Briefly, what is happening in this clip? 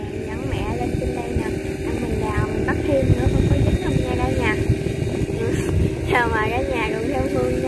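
A woman talking over the steady drone of a small engine, with wind buffeting the microphone.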